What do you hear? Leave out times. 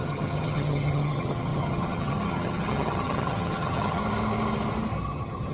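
Scania R620's V8 diesel engine with an open exhaust, heard from inside the cab, running loud under way as the truck pulls away; its deep note steps to a new pitch a few times as the gears change.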